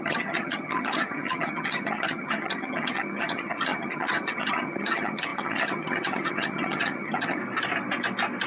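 Singer 66 lock-stitch sewing machine turned slowly by hand at the balance wheel: faint, irregular clicking and ticking from its mechanism, several clicks a second, with one louder click about three and a half seconds in.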